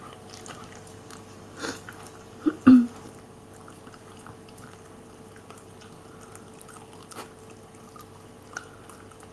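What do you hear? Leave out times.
Jack Russell terrier gnawing and crunching half a raw turkey neck: a steady run of small wet bites and bone crunches.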